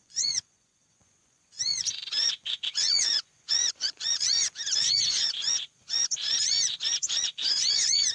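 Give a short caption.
A bird-lure recording layering the noisy, agitated distress and alarm calls of several small songbirds, including a sunbird and a black-naped monarch, meant to draw wary small birds down.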